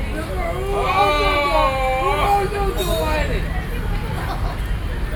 No., Section, Míngdēng Rd, New Taipei City - Drinking
13 November 2012, 18:02